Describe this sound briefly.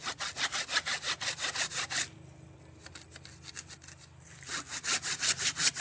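Hand pruning saw cutting through a live fig branch.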